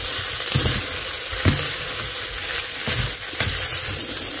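Basmati rice, minced meat and mushrooms sizzling steadily as they fry in a stone-coated pot, toasted before the broth goes in so the rice stays separate. A spatula stirs them, scraping and knocking softly against the pot a few times.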